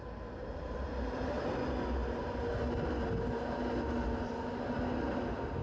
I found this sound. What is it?
Sound effects > Vehicles
tram-samsung-9
tram, tramway